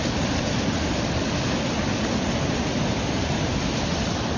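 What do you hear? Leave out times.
Muddy floodwater from an overflowing dam rushing past in a strong current: a steady, unbroken rush of water.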